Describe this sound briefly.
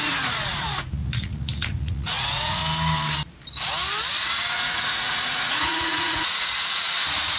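Drill spinning a plywood disc mounted on a bolt while sandpaper is held against its edge to sand a pulley groove: the motor whine speeds up and slows down several times over a steady sanding hiss.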